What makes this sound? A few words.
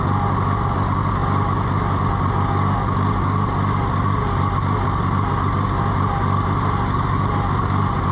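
tractor engine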